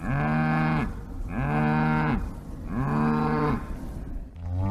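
Cow mooing four times in close succession, each moo about a second long, the last one starting lower in pitch.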